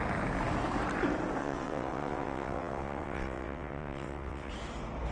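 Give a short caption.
Street ambience.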